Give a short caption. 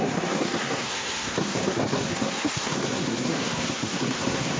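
Pickup truck plowing through a deep muddy pond: a loud, continuous rush of water splashing up over the hood.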